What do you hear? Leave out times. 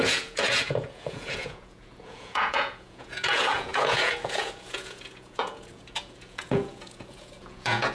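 A utensil scraping and clattering against an air fryer basket as roasted vegetables are scooped out onto a plate, in a series of short bursts.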